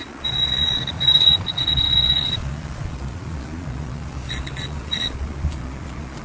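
Handheld metal-detecting pinpointer alerting on a metal target: a high continuous tone for about two and a half seconds as it probes the dirt, then a few quick beeps about four seconds in as it is passed over a handful of soil.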